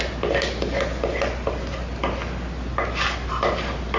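Wooden spoon scraping and knocking against the inside of a stoneware mixing bowl as thick pumpkin batter is scooped out, in irregular short clicks and scrapes, busiest about three seconds in.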